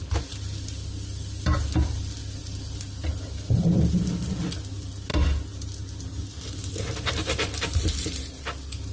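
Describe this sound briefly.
Small pancakes sizzling gently in butter in a non-stick frying pan on a medium heat. Scattered taps and scrapes sound as a slotted spatula slides under them to turn them.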